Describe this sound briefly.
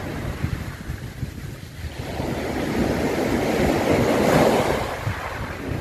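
Sea waves washing in and drawing back.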